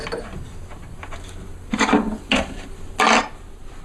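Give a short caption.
Drill bit being changed in a drill press.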